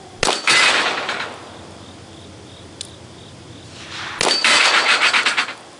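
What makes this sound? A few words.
revolver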